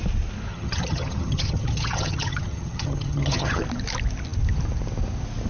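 A small hooked fish splashing and thrashing at the water's surface beside a kayak as it is pulled in by the line, a scatter of short sharp splashes between about a half and four seconds in, over a low steady rumble.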